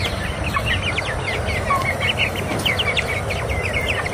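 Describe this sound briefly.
A flock of young pullets peeping: many short, high chirps, each falling in pitch, overlapping in a steady chatter.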